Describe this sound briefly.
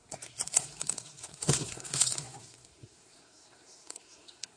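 Dry bark and wood debris rustling and knocking against a wooden garden cart as it is handled.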